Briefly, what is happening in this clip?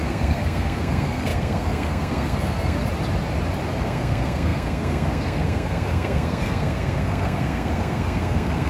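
Steady rushing of a rocky mountain stream, an even noise throughout, with a few faint clicks.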